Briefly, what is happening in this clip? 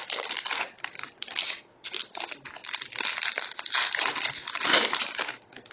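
Foil baseball-card pack wrappers being torn open and crinkled by hand, in repeated bursts of crackling with short pauses between.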